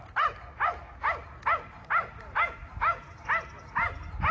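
A dog barking in a steady, even rhythm, a little over two barks a second, each bark short and clipped, with a low rumble underneath during the last second or so.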